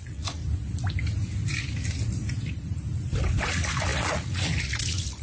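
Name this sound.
water splash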